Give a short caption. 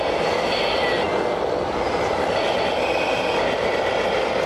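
Electric drive whine of radio-controlled model trucks, with pitch that rises and falls as they drive over a steady background noise.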